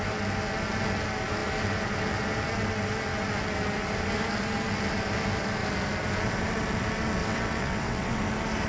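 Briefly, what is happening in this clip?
DJI Phantom 2 quadcopter's electric motors and propellers running in flight, a loud, steady buzzing whine whose pitch shifts a little as the drone steers. Heard from the camera mounted on the drone itself.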